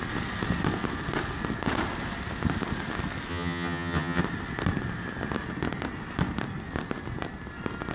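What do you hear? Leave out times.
Fireworks display: a continuous run of bangs and crackling as shells burst, with a faint steady high tone underneath.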